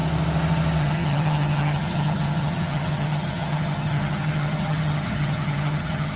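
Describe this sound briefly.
John Deere tractor's diesel engine running steadily as it pulls a row-crop planter past. It grows louder as the tractor draws near.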